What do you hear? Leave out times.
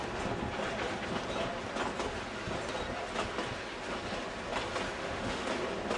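Durango and Silverton narrow-gauge steam train running, heard from aboard the cars: a steady rumble and clatter of wheels on the rails.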